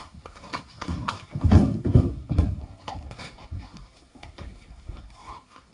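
A horse's hooves clopping and knocking irregularly as it shifts and moves about, with a louder, deeper stretch of noise about two seconds in.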